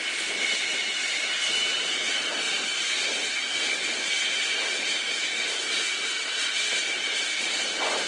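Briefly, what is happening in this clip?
Lockheed U-2's turbofan engine idling.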